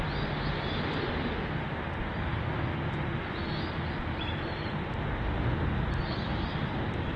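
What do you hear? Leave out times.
Steady outdoor city rumble beside a rail line, with a few short, high bird chirps scattered through.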